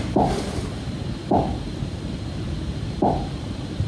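Three light taps of a finger on an interactive touchscreen board, each a short hollow knock, spaced a second or more apart.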